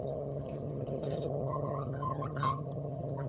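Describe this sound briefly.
A small flock of hens clucking softly while feeding.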